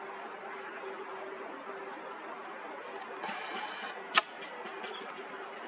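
Camcorder's lens zoom motor whirring briefly about three and a half seconds in, followed by a sharp click, over the camera's faint steady hum and hiss.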